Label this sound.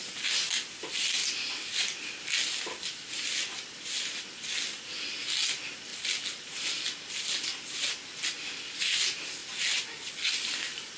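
hair combing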